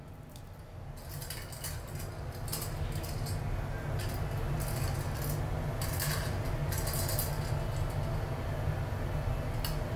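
A cat toy clinking and rattling on a tile floor as a kitten bats it about, in irregular bursts of small clicks starting about half a second in, over a steady low hum.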